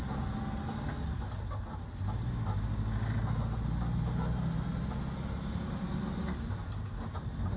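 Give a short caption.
A 1952 Morris Minor driving along, heard from inside the car: a steady low engine drone with road noise.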